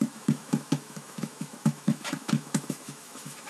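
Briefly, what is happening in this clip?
Hands patting and pressing a ball of play dough flat on a wooden tabletop.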